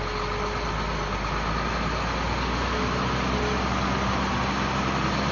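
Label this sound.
truck engine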